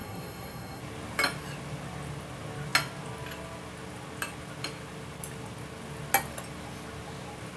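Metal fork and spoon clinking and scraping against a plate: about six sharp clinks, the loudest about one and a half, three and six and a half seconds in. A steady low hum runs underneath.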